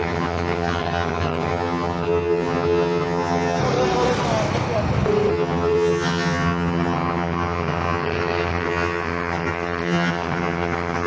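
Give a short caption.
Telephone ringback tone playing through a mobile phone's speaker.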